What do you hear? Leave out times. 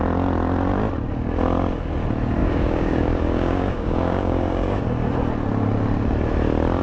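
Yamaha XT660R's 660 cc single-cylinder four-stroke engine running through an Akrapovič titanium exhaust as the bike is ridden.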